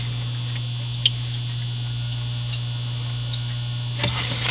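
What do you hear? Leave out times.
Steady low electrical hum with a faint high whine, broken by scattered sharp clicks and rustles.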